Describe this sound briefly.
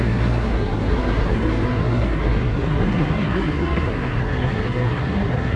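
Motor scooter engine running while being ridden, its pitch rising and falling with the throttle, over steady wind noise.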